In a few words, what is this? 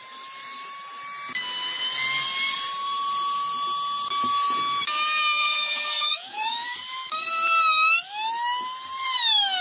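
router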